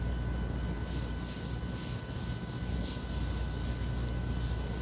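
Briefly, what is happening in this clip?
Steady low hum of a running ventilation unit.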